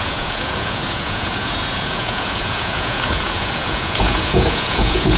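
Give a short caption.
Mung-bean-stuffed dough balls sizzling as they fry in hot oil in a pan, a steady hiss that grows a little louder over time.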